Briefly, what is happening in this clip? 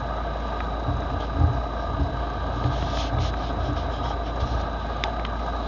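Old paper songster booklet handled and its pages turned.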